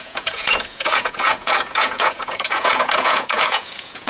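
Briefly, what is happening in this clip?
A screwdriver undoing the screws of a Landis+Gyr E350 smart meter's plastic terminal cover: irregular sharp clicks and ticks.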